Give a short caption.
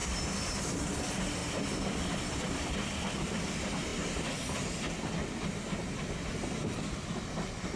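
Passenger coaches of a steam-hauled train rolling away along the track, their wheels clicking irregularly over the rail joints over a steady rumble, with a hiss of steam. The sound eases off slightly as the train recedes.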